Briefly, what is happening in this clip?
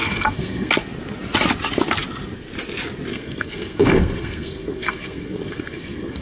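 Fired bricks and split firewood logs being set down to build an open fire pit.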